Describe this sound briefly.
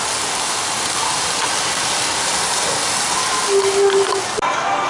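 Steady hiss and sizzle from inside an open vertical smoker with a spice-rubbed roast cooking on the grate.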